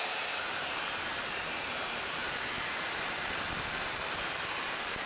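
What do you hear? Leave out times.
Small wood chop saw running.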